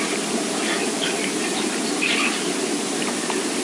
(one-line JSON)
{"title": "Kanaleneiland, Utrecht, The Netherlands - hydro + pot resonance", "date": "2014-03-12 14:57:00", "description": "Hydrophones in canal + stereo microphone", "latitude": "52.07", "longitude": "5.11", "altitude": "3", "timezone": "Europe/Amsterdam"}